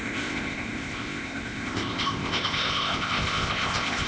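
Hand-cranked Saladmaster food processor turning and cutting zucchini into a pan: a mechanical ratcheting rattle of the turning cone and crank, which gets louder and busier about two seconds in.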